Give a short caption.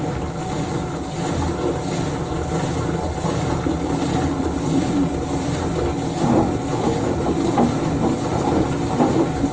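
LG AiDD Steam F4V910BTSE direct-drive washing machine in its final spin.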